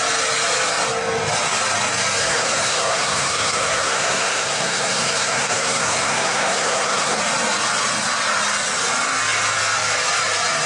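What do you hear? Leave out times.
Tractor-mounted forestry mulcher grinding into a tree stump: a steady rushing noise from the spinning rotor and flying wood chips.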